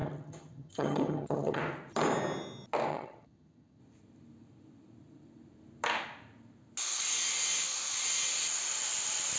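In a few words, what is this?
cut-off wheel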